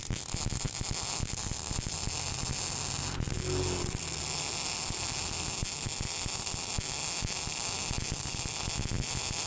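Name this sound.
welding arc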